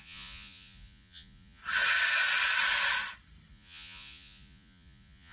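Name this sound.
breathing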